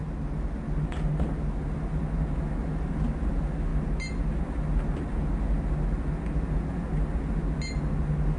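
Library self-checkout kiosk giving two short high beeps, about four and eight seconds in, as items are scanned, over a steady low electrical hum.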